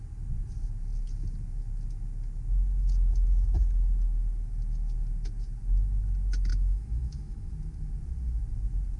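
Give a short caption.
Low rumble of a 2007 Mercedes-Benz ML320 CDI's turbodiesel V6 running, heard from inside the cabin as the SUV is shifted out of park into reverse and drive, with smooth, noise-free shifts.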